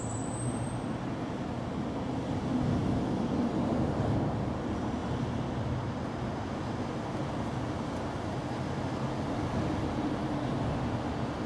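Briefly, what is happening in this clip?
Steady low background rumble, like road traffic.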